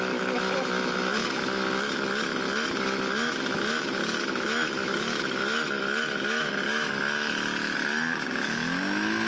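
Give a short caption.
Small two-stroke engine powering a homemade blender, revved up and down in repeated throttle blips.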